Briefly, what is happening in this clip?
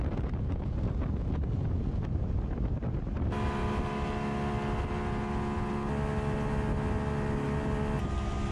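Boat underway at speed.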